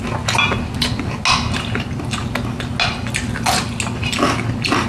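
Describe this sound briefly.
Close-up eating sounds: two people chewing mouthfuls of bibimbap, with many small clicks and taps of spoons against a stainless steel mixing bowl and a few louder clinks. A low steady hum runs underneath.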